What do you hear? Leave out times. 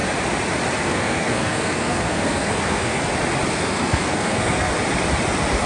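Shallow, rocky mountain creek flowing over riffles.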